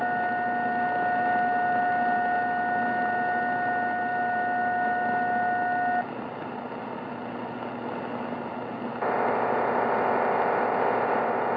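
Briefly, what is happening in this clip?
Shortwave radio reception of a Cuban numbers station: steady hiss.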